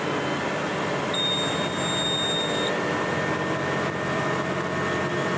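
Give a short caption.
Claas tractor engine running steadily while pulling a plough, heard from inside the cab as an even drone.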